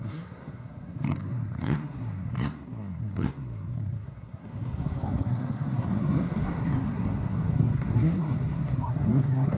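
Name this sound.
dirt bikes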